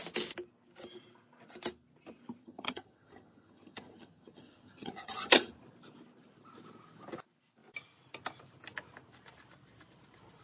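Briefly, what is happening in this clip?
Scattered taps and knocks of wood being handled.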